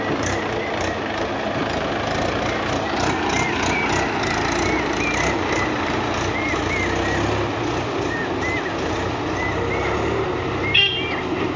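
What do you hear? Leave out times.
Farm tractor's diesel engine and a Hitachi excavator running steadily under load as the tractor hauls its trailer through mud and the excavator digs.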